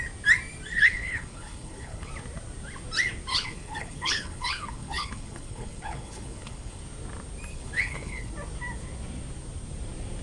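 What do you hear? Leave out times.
Young puppies yelping and whining.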